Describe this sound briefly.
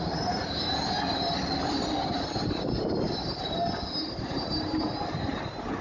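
Hyundai crawler excavator at work: its engine runs under a high metallic squeal, with clanks and knocks of metal on rock.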